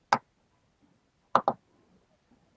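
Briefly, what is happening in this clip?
Scattered clicks of a laptop keyboard and mouse: a few single clicks.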